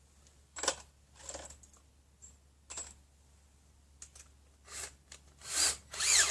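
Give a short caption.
Cordless drill running with its bit in wooden roof battens.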